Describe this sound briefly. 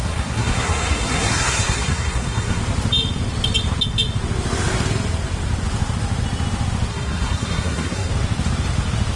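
Motorcycle engines idling in stopped city traffic, a steady low rumble.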